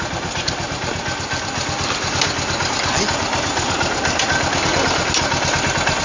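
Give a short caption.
Yamaha SR single-cylinder four-stroke motorcycle engine idling steadily.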